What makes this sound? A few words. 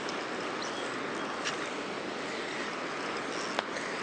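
river rapids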